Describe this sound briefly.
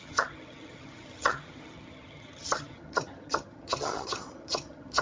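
Chef's knife cutting carrot on a plastic cutting board.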